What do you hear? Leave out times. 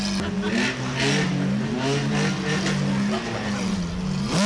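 Lamborghini Aventador's 6.5-litre V12 on a decat Capristo exhaust idling.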